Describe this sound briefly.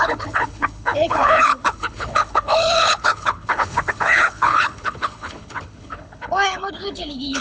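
Chickens clucking and calling in short, wavering bursts, several times over, mixed with scattered rattles and knocks from the wire-mesh coops being handled.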